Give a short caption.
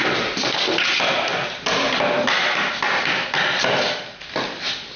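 Skateboard on a concrete floor: wheels rolling with a rushing noise, broken by sharp clacks of the deck and tail striking the concrete as tricks are tried.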